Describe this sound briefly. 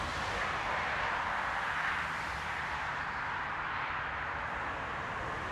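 Dash 8-400 turboprop's engines and propellers running as it rolls along the runway, a steady loud drone with a low hum beneath.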